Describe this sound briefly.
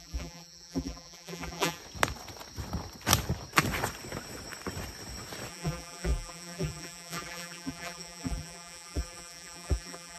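Footsteps on a leaf-strewn dirt trail.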